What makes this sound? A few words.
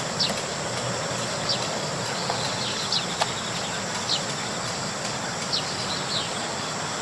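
bird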